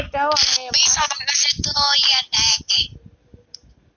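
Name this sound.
voice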